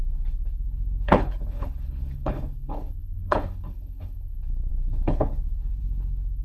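Several sharp knocks and clunks of objects being handled and set down on a wooden workbench, the loudest about one and a half and three and a half seconds in, over a low steady drone.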